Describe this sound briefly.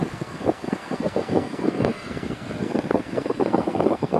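Quadrotor drone's electric motors and propellers whirring in flight, the sound surging and dipping unevenly.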